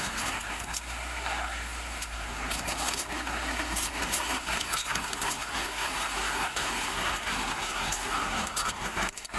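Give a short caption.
Small crawler bulldozer's diesel engine running steadily as it pushes soil, with a wavering higher-pitched whine over the deep engine note.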